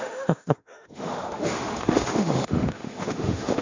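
Rustling and crunching of a person moving over snow, ice and sticks, with scattered clicks and knocks, from about a second in.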